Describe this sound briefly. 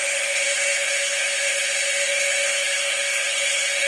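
Electric hair clippers running with a steady buzz, one unbroken hum with many overtones.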